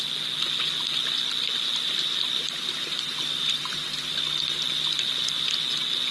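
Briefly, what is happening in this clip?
Steady chorus of night insects, a constant high-pitched drone over a soft hiss, with scattered faint clicks.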